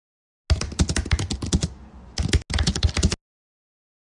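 Typing on a computer keyboard: a fast run of keystrokes starting under a second in, a short pause, then a second quick run that stops well before the end.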